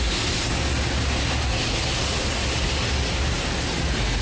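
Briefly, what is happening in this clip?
Steady rushing noise with a low, uneven rumble beneath it.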